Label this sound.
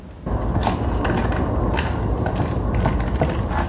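plastic packaging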